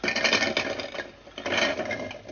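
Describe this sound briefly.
Papery garlic skins crackling and tearing as cloves are peeled by hand, in many short scratchy clicks.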